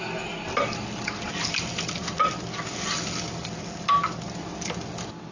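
A slotted spatula stirring pieces of northern pike in hot butter sauce in a glass baking dish, with several sharp clinks of the utensil against the glass. The stirring stops about a second before the end.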